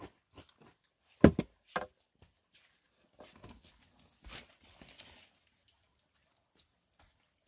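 A shovel tipping loads of damp soil into a metal wheelbarrow: the blade knocks and scrapes on the pan and the earth thuds in. There are separate knocks, the loudest a little over a second in, and a longer scraping rustle around four to five seconds in.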